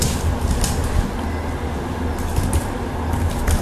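Computer keyboard keys clicking in irregular runs of keystrokes as a command is typed.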